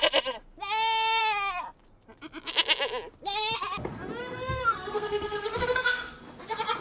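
Goats bleating: a run of wavering calls one after another, at differing pitches from more than one goat, with calls overlapping from about three and a half to six seconds in.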